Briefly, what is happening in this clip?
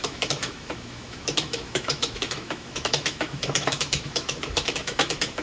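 Typing on a computer keyboard: a steady stream of quick key clicks in uneven bursts with brief pauses.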